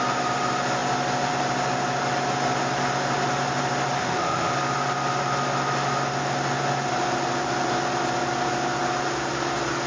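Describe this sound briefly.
Milling machine's end mill cutting a billet Yamaha snowmobile clutch helix under flood coolant.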